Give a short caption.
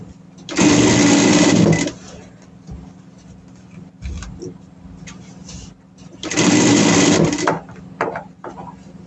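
Industrial lockstitch sewing machine stitching fabric in three short runs.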